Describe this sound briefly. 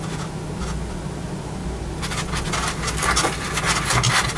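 Handling noise from a paper-faced foam board model aircraft fuselage.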